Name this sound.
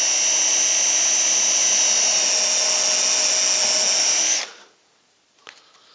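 drill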